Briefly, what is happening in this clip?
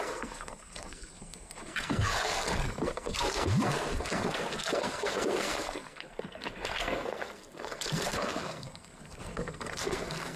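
Irregular water splashes and knocks around a small boat on a river, coming in uneven clusters with short quiet gaps, over a faint steady high whine.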